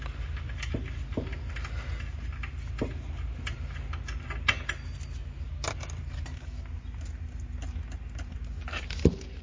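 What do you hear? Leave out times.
Metal clinks and clicks of channel-lock pliers working a brass suction service valve on an air-conditioner condenser, as the valve is turned to stop a slow refrigerant leak.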